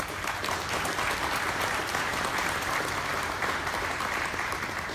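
Audience applauding with steady clapping that dies down near the end.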